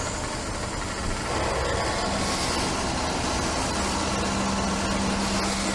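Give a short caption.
Petrol pump filling a motorcycle's fuel tank through the hand nozzle: a steady hiss of flowing fuel.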